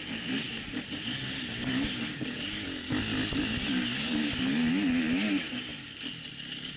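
Husqvarna enduro motorcycle engine heard on board, its revs rising and falling in quick succession as the throttle is worked, with a steady hiss. For the last couple of seconds the engine note drops back and softens.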